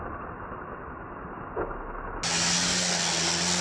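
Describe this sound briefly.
Youth mini quad's small engine running.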